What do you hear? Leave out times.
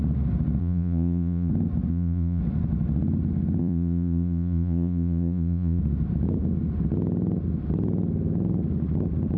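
ATV engine running loud and steady up close, as the quad is ridden.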